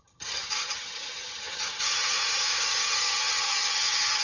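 Handheld power tool running steadily, backing out one of the long bolts that hold a Porsche 996 muffler to the car. It starts about half a second in and runs harder from about two seconds in.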